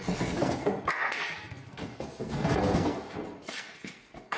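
An empty cardboard shipping box being handled and moved aside: scuffing and rustling with a few sharp knocks and a thump.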